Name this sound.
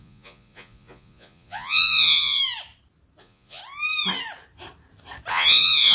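kitten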